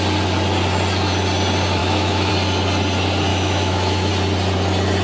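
Handheld angle grinder running against the rusted steel of a tank hull, a continuous even grinding noise over a constant low hum.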